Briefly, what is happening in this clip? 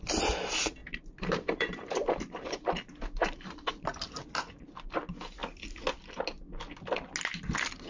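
Close-miked eating of bibimbap and grilled beef: wet chewing and mouth smacks, with several louder slurps from spoonfuls.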